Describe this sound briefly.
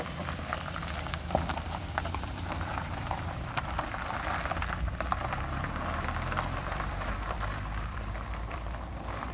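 A car's engine running low and steady, under a dense crackle of gravel crunching.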